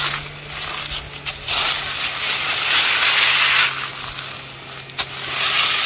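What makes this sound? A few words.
leaves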